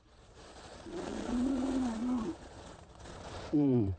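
A food packet crinkling as it is handled, with a man's low, drawn-out hum of about a second and a half in the middle and a short spoken 'ừ' near the end.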